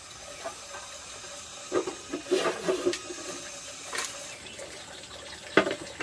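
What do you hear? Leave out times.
Water splashing in short, irregular bursts, with a few small knocks in between.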